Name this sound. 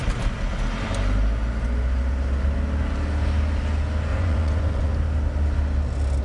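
car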